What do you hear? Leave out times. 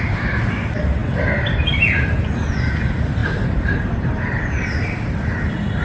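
Scattered bird calls over a steady low background hum.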